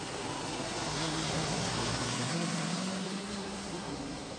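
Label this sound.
truck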